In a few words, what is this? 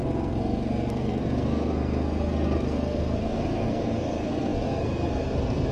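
ATV engine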